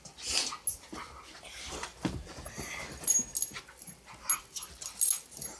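Dogs playing and jumping up on a person, with dog vocal sounds, a low thump about halfway in, and several sharp high clinks, the loudest near the end.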